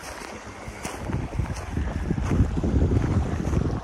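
Wind buffeting the microphone: a gusty low rumble that grows stronger about halfway through.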